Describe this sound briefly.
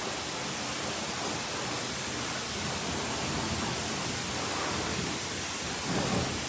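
High-pressure spray wand of a coin-operated self-service car wash, water jetting steadily onto a car in a constant hiss.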